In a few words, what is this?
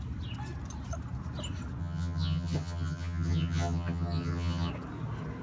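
puppy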